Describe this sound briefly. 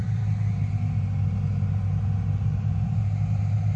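Hitachi Zaxis 210 amphibious excavator's diesel engine running steadily under load as the arm and bucket work.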